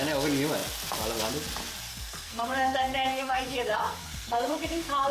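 Risotto rice sizzling in a nonstick frying pan while a wooden spoon stirs and scrapes it, with white wine cooking off in it. Wavering pitched tones, like a voice humming, come and go over the sizzle and are the loudest part.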